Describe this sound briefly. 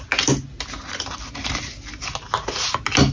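A deck of tarot cards being shuffled and handled: irregular clicks and short rustles.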